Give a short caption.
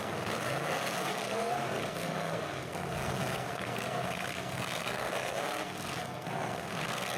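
Several demolition-derby pickup trucks' engines revving hard and repeatedly through open exhaust stacks sticking up from their hoods, the pitch rising and falling as they push against each other and spin their tyres. A few sharp knocks of impact come through.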